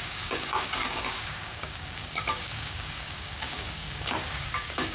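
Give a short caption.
Crab pieces frying in masala in a kadai, sizzling steadily, while a metal spatula stirs them.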